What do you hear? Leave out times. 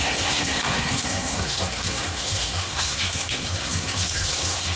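Rainwater pouring steadily off a terrace in light rain, with scattered drips and drops clicking throughout.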